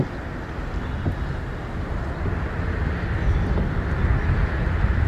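Low rumble of an Airbus A350's Rolls-Royce Trent XWB turbofan engines as the airliner climbs away after takeoff, growing slowly louder. A brief click comes just after the start.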